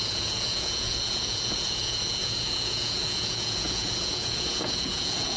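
Night insect chorus: a steady, high-pitched trilling with no breaks, and one faint click about four and a half seconds in.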